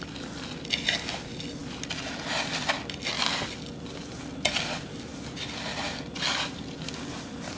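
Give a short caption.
Breadcrumbs rustling and scraping against a ceramic plate as a potato cake is pressed and rolled in them by hand, in irregular gritty strokes over a faint steady hum.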